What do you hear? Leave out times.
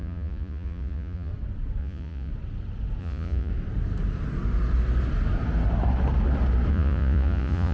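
Street traffic ambience: cars and a motorcycle passing on a city avenue.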